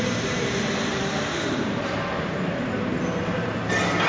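Steady outdoor street and traffic noise, its hiss easing about halfway through and returning near the end, with faint voices underneath.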